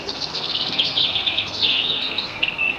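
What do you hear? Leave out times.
Birds chirping and twittering in quick, gliding calls over a faint steady background noise.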